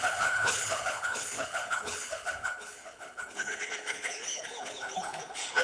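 Audience laughing, breaking out suddenly at the start, dipping about three seconds in and swelling again near the end.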